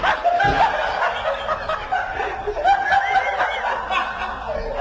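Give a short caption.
Laughter that goes on without a break, in high-pitched peals that rise and fall.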